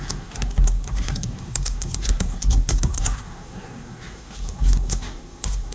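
Typing on a computer keyboard: irregular runs of key clicks, with a short pause a little past halfway.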